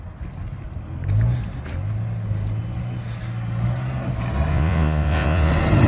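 Daihatsu Fourtrak 4x4's engine pulling under load on a sandy off-road track. It comes in about a second in, then revs rise and it grows louder toward the end.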